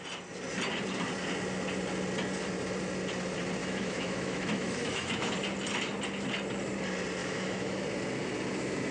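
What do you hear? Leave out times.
Kobelco SK200-8 hydraulic excavator's diesel engine running steadily, with its steel tracks clanking and squealing as the machine moves.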